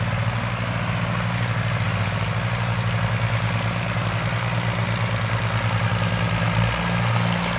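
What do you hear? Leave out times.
Diesel farm tractor engines running under load while pulling a heavy trolley of sugarcane.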